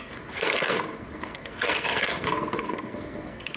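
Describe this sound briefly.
Snap-off utility knife drawn again and again along a steel ruler, slicing through a sheet of black textured hide. It starts as a few scattered scrapes.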